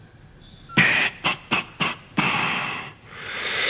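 A man's wordless breathy reaction: a few short puffs of air through the nose about a second in, then two long exhales.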